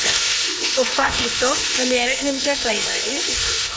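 Sliced onions, green chillies and chopped mint leaves sizzling in hot oil in a nonstick frying pan as they are stirred together, a steady frying hiss. A wavering pitched sound runs over it.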